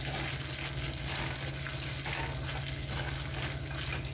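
Shredded cabbage, bacon, tomato and onion frying in a nonstick pan and being stirred with a plastic spatula: a faint steady sizzle with light scraping strokes, over a steady low hum.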